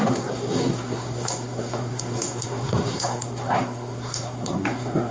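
Scattered sharp clicks of a computer keyboard and mouse as an equation is typed into graphing software, over a steady low electrical hum and faint murmurs.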